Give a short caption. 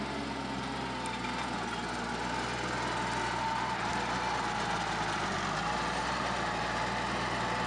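Deutz-Fahr M620 tractor's diesel engine running while the tractor works with a reversible plough, its note steady.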